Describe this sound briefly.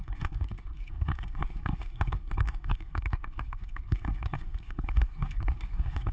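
Horse-drawn driving carriage moving at a trot: wheels and harness rattling with irregular knocks, and hoofbeats on the dirt track, over a steady low rumble.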